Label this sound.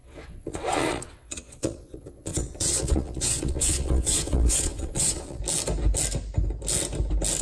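ratchet wrench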